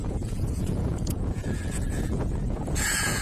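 Strong wind buffeting the microphone as a loud, steady low rumble, with a brief burst of hiss about two and a half seconds in.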